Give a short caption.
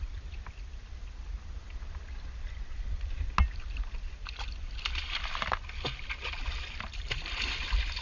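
Water splashing and sloshing beside a kayak in bursts as a hooked fish thrashes at the surface around the float, over a steady low rumble.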